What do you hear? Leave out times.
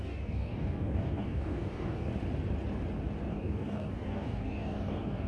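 Steady drone of a harbour ferry's engines under way.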